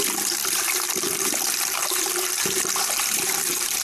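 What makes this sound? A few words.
water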